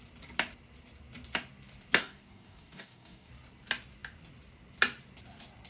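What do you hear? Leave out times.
Kitchen knife cutting a cucumber on a plastic cutting board.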